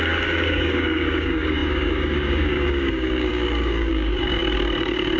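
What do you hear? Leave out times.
Motorcycle engine running at speed under a heavy rush of wind over the camera, its note slowly falling as the bike eases off.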